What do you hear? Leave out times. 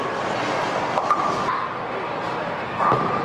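Busy bowling alley: a bowling ball rolls down the lane.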